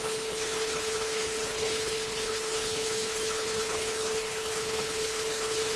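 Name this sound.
static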